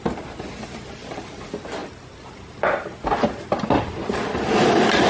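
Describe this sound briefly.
Clear plastic model-car display cases being handled on a wooden table.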